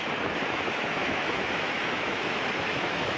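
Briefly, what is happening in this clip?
Steady rush of air and turbine noise aboard a BVM F9F-6 Cougar radio-controlled jet in flight, picked up by its wing-mounted camera. A faint high whine steps a little lower in pitch a couple of times.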